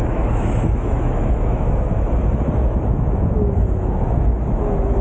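Steady low rumble of a Hong Kong electric double-decker tram running along its tracks, heard from the upper deck, with wind buffeting the microphone.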